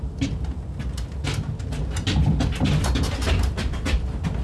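Irregular knocks and clatter of a Six Chuter P3 Lite powered-parachute cart's frame and wheels as it is pulled up into an enclosed plywood trailer, over a low steady rumble; the loudest knocks come a little before and after the middle.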